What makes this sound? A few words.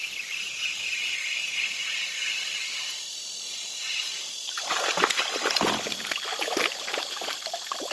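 fish splashing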